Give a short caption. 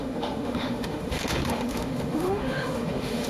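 Cat at a plastic food container: several sharp knocks and clatters of the container as she noses into it.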